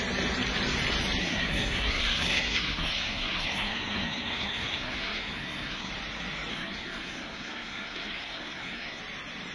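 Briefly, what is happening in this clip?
Steady rushing noise of rain on a wet road.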